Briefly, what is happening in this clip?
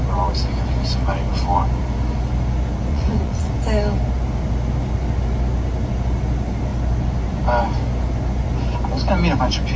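Steady low rumble of an idling vehicle engine.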